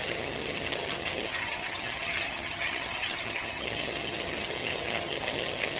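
Food frying in a pan on the stove, a faint steady sizzle with small scattered crackles over a low hum.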